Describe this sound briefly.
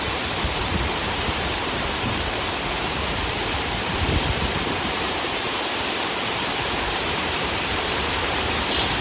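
Steady rushing noise of rain and floodwater flowing across a road.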